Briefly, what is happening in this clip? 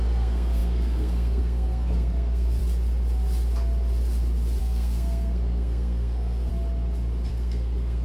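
Hankyu train car standing at the platform with a steady low hum.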